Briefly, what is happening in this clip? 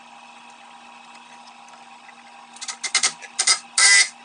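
Hose clamp being tightened on the intercooler pipe's silicone coupler.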